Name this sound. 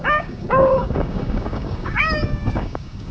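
dog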